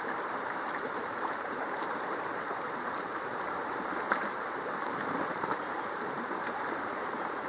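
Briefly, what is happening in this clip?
Creek water running steadily.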